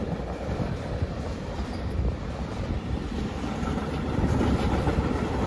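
Container and trailer freight train wagons rolling past, a steady rumble of wheels on the rails with irregular clatter.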